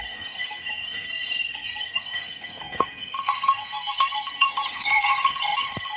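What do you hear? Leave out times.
Several livestock bells clanking and ringing irregularly as grazing animals move, the tones overlapping.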